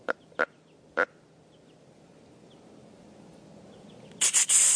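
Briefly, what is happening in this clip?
Hunter's deer calling to a whitetail buck.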